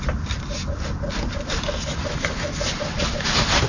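An adjustable wrench working the rusted tie-rod nut on a hay wagon's steering, making scattered light metal clicks over a steady low rumble.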